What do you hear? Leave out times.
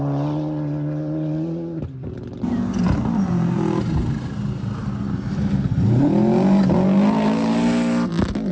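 Rally cars, among them Subaru Imprezas and a Mitsubishi Lancer Evolution, passing one after another on a gravel stage, about four in all. Each engine revs hard and climbs through its gears as the car accelerates out of the corner.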